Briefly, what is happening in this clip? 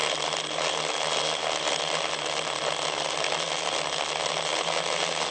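FPV drone's motors and propellers running with a steady, loud buzzing whine, heard from the camera on board; the pitch wavers a little with the throttle.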